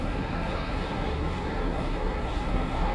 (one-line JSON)
{"title": "Xinwuri Station, Taichung City - In the station hall", "date": "2016-03-27 17:34:00", "description": "In the station hall", "latitude": "24.11", "longitude": "120.61", "altitude": "28", "timezone": "Asia/Taipei"}